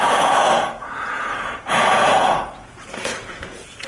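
A person blowing two long breaths out close to the microphone, one at the start and one about two seconds in, each a rushing hiss. He is breathing onto a humidity sensor to make its humidity reading rise.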